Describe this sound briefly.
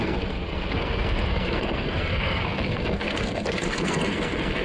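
2014 Giant Trance 3 full-suspension mountain bike riding a rocky trail: a continuous crunch and rattle of tyres over gravel and rock, with many small knocks and clatters from the bike.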